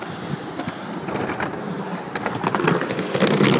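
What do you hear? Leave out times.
Skateboard wheels rolling around a skatepark bowl, the noise swelling and fading again and again as the rider carves up and down the transitions, with occasional clicks from the board.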